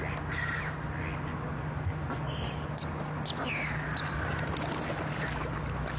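Long-tailed ducks calling: a string of short calls, some gliding in pitch. Two sharp clicks about two and a half seconds in are the loudest sounds.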